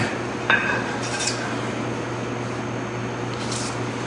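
A single light metallic clink with a brief ring, a little under a second in, as the parts of a motorcycle jack are handled. It is followed by two faint brushing sounds.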